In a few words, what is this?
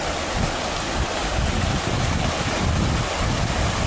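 river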